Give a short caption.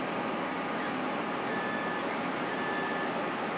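Solidoodle 3 3D printer at work: its stepper motors whine in short steady tones that jump from pitch to pitch as the print head moves, over a steady hiss.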